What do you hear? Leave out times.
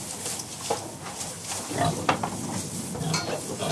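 Pigs in a farrowing pen.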